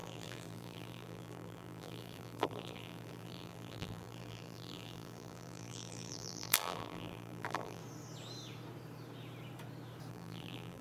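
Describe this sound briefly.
Songbirds chirping and singing over a steady low hum.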